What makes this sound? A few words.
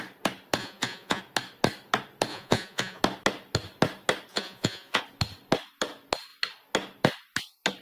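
mallet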